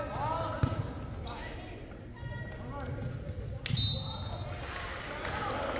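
Volleyball smacks echoing in a large gymnasium during a rally, with a sharp hit about a second in and the loudest one about four seconds in. Players' shouts and spectators' voices run under them and grow louder near the end.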